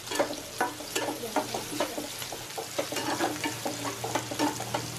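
Steel spoon stirring dried prawns (sode) through a sizzling onion-tomato masala in a kadhai, with frequent quick scrapes and knocks against the pan.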